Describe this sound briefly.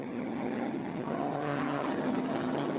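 Racing car engines at high revs on a circuit.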